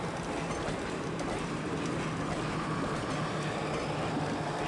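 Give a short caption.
Indian Railways passenger coaches rolling past close by, their wheels clattering over rail joints and points.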